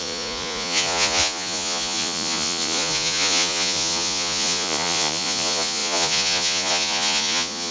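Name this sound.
vacuum cleaner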